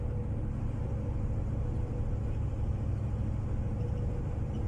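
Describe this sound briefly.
Steady engine and tyre drone inside a moving vehicle cruising on a highway, a constant low hum with no change in pace.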